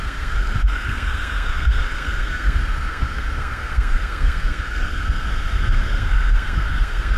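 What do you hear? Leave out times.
Steady rush of muddy flash-flood water pouring down a sandstone waterfall, under a low wind rumble on the microphone.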